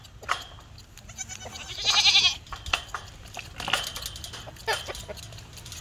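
Young goat kids bleating: one loud, high, wavering bleat about two seconds in and a shorter one about three and a half seconds in, with a few light knocks between.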